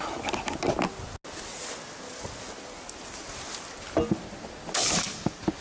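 A few short, sharp knocks and rustles as a shotgun is handled and raised in a hedgerow hide, the loudest near the end.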